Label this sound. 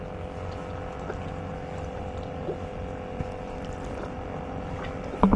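motor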